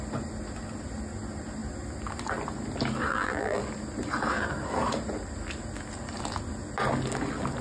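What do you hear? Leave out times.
A metal ladle stirring milk in a metal pot.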